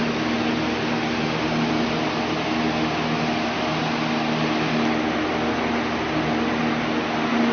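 Steady machine hum, a running motor with a few fixed tones under an even hiss, unchanging throughout.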